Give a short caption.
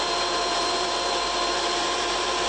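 DeWalt benchtop thickness planer running, a steady loud motor and cutterhead whine as a board is planed.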